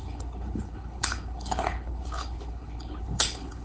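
Soft, close-miked chewing of a mouthful of corn on the cob, with a few sharp mouth clicks and smacks, the loudest about three and a half seconds in.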